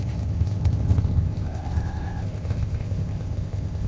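Several motorcycles, among them big touring cruisers, rumbling steadily at low revs as they roll slowly past. A brief steady higher tone sounds about two seconds in.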